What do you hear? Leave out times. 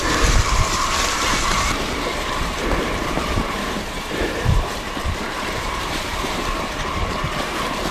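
Wind rushing over a GoPro's microphone, with rolling noise and occasional knocks from a bicycle being ridden.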